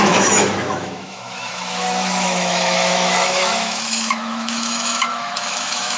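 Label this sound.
lathe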